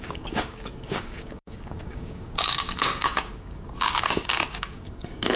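Crunching bite sounds, like teeth biting into something crisp, in quick clusters. The loudest bunches fall a little before the middle, just after it, and near the end.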